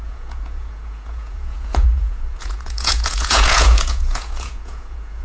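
Foil wrapper of a hockey card pack torn open and crinkled by hand. The crackle starts about one and a half seconds in and is loudest around three and a half seconds in.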